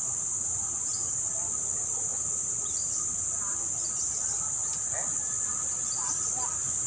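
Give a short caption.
Continuous high-pitched shrill insect chorus holding steady, with a fainter lower steady tone beneath and faint scattered short chirps and ticks.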